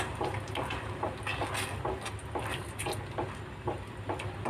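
Silicone spatula stirring wheat-flour batter into jaggery syrup in a steel pan: faint, irregular soft taps and clicks against the pan, a few each second, over a steady low hum.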